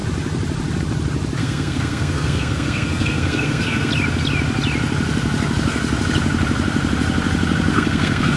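A motor engine running steadily, a low rumble that grows slightly louder. About two and a half seconds in comes a quick run of about eight short, high, falling chirps.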